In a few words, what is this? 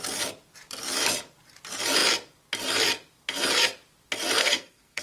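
file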